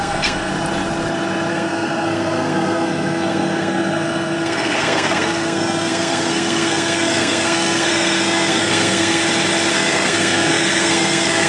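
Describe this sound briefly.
Tormach 8L CNC lathe spindle running with a steady whine while a cutoff tool parts off a 6061 aluminum standoff.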